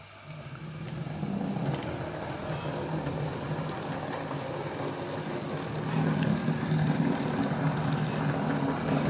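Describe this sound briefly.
Model DMU train's small electric motor and wheels running along the track under DCC control.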